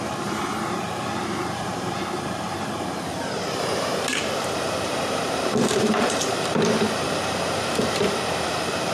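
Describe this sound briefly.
Handheld propane torch burning with a steady hiss as it heats and softens a plastic grass-catcher chute.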